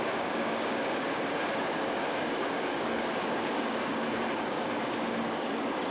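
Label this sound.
train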